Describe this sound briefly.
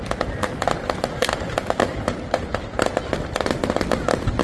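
Fireworks display.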